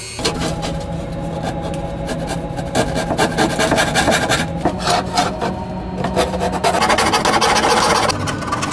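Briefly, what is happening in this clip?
Woodworking power tool motor running while cutting and shaping wood, its hum shifting in pitch in steps, with stretches of rasping strokes on wood.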